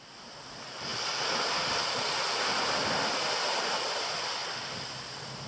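Small sea waves breaking and washing up a sandy beach, with wind buffeting the microphone. The surf fades in at the start, is loudest after a second or so, then eases a little.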